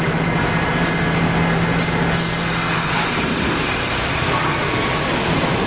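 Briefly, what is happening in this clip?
R68 subway train at the platform.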